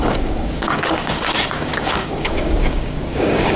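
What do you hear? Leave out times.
Paper flour bag crinkling and rustling as it is opened.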